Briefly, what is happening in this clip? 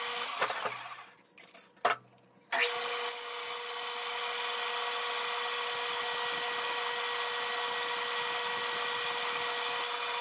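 Metal lathe running as it turns a 6061 aluminum bar, a steady motor-and-gear hum with a high whine.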